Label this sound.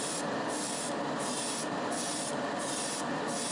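spray paint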